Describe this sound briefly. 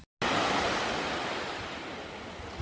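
Ocean surf washing onto a beach: a steady wash of waves that dips a little and swells again.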